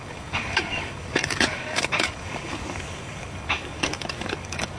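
Stainless steel tiffin containers and their lids clinking and clicking as they are opened and handled: a scatter of light metallic clicks, in quick clusters in the first half.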